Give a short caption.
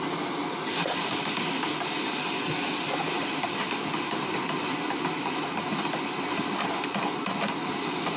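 Sauce frying in a non-stick wok: a steady sizzle with many sharp pops and ticks, and a wooden spatula stirring against the pan.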